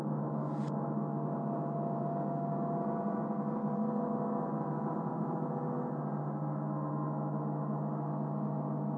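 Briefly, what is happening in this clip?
Gong played in reverse: a dense, sustained wash of many overtones at a steady level, strongest in a low hum.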